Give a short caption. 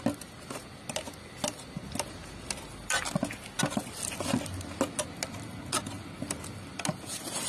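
Thick eggplant-and-grain mash being stirred and beaten in an aluminium pot.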